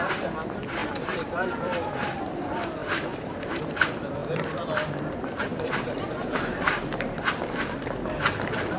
collection of money
guy collecting money for starving circus animals.
recorded nov 17th, 2008.